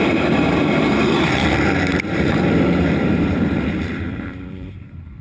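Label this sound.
motocross bikes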